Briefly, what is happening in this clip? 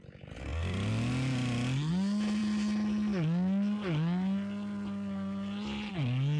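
Husqvarna 592 XP two-stroke chainsaw.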